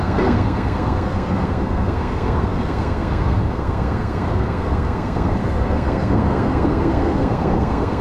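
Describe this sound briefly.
Cabin noise inside a Nishitetsu Tenjin Ōmuta Line limited express electric train running between stations: a steady low rumble of the wheels and running gear on the track.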